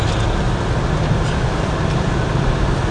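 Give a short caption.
Steady road noise inside a moving car's cabin, mostly a low rumble from the tyres and engine.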